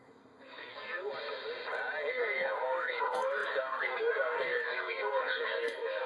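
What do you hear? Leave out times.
Ranger RCI-2970N2 radio receiving.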